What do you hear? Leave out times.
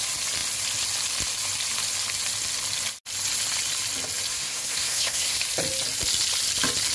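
A whole yellow croaker frying in hot oil in a stainless wok, a steady loud sizzle.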